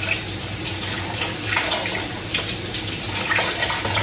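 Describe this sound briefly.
Kitchen sink tap running with uneven splashing as food is rinsed under it.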